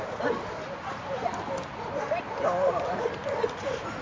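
A young shepherd-mix dog whining in a run of short cries that waver up and down in pitch, repeated over and over.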